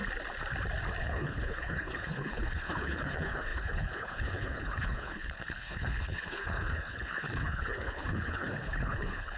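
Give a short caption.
Water rushing and gurgling over a submerged camera as it moves through shallow sea water: a steady, muffled wash with no let-up.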